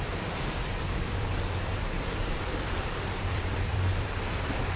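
Yamaha outboard motor running steadily at trolling speed, a low hum under the rush of water from the boat's wake.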